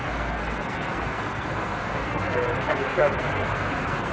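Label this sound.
traffic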